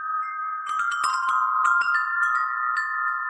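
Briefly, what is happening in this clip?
Wind chimes ringing.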